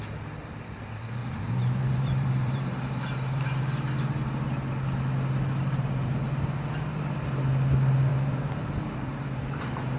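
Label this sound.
rail car engine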